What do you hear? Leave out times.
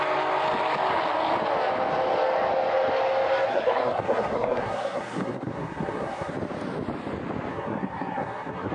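Several cars' engines running hard around a track, their pitch repeatedly climbing under acceleration and dropping back, with more than one engine heard at once.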